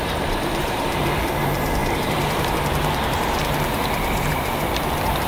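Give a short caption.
Steady rumble of distant vehicles, with a low hum that comes and goes.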